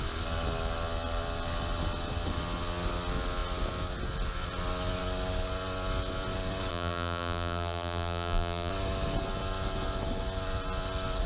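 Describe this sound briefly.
50cc two-stroke pocket bike engine driving a motorized bicycle, running hard under load.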